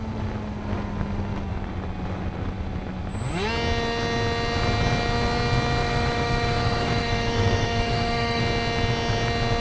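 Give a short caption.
Onboard sound of a Funjet-style RC model jet's electric pusher motor and propeller running at a steady high whine with wind rush.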